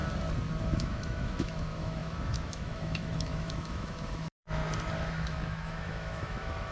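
Wood fire crackling in a metal fire stand, with scattered sharp pops and a louder knock just after the start, over a steady low hum. The sound drops out briefly about four and a half seconds in.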